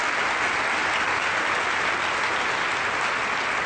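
Audience applauding steadily: many hands clapping at the end of a talk.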